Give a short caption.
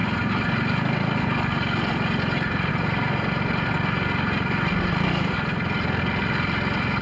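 Box stock micro sprint car's engine running steadily at low, near-idle speed, heard close from the car.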